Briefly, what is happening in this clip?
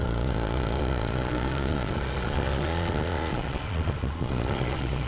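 Small motor scooter's engine running as it is ridden along a street, a steady low drone with road noise.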